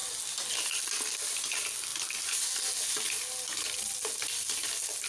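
Sizzling in a frying pan as boiled green mussels, garlic, onion and seafood balls fry in oil and are stirred with a spatula, with steady hiss and frequent small crackles and scrapes.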